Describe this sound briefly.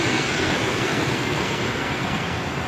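Airbus A321neo jet airliner with CFM LEAP-1A engines passing low overhead on approach to land.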